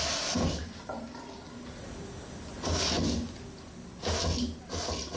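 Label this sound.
bidet faucet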